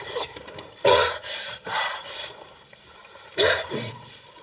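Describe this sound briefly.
A young woman panting and moaning in distress, in irregular ragged gasps, with fingernails scratching and rubbing at a wall.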